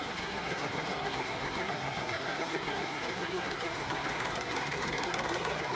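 Tractor engine idling steadily with an even knocking beat.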